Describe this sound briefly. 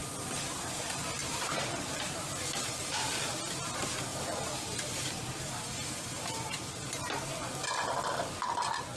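Stir-fried noodles sizzling on a steel flat-top griddle while metal spatulas scrape and turn them.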